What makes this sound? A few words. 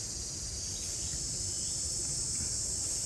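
insects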